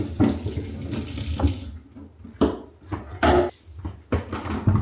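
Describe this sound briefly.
Kitchen tap water running into the sink while vegetables are rinsed, uneven, with a few knocks of handling.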